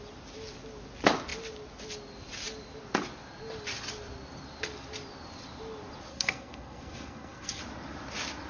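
A dove cooing in a steady series of short low notes that stops about six seconds in, over several sharp scuffs and slaps from footwork and clothing. The loudest slap comes just over a second in.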